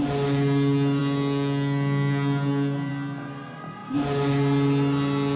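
Traktor Chelyabinsk's ice hockey goal horn sounding for a goal: one long, low blast of about four seconds that fades a little, then a second long blast that starts right after it, about three and a half seconds in.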